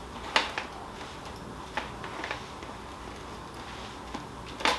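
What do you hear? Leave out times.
Bell SRT modular motorcycle helmet being pulled on and its chin strap worked: scattered faint clicks, knocks and rubbing.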